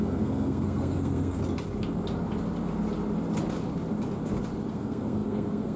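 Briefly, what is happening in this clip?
Double-decker bus engine and drivetrain running as the bus drives along, heard from inside the upper deck as a steady low hum that swells and eases with speed.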